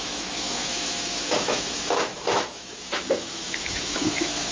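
Polish sausage sizzling in a frying pan, a steady high hiss, with a few sharp knocks of handling about halfway through.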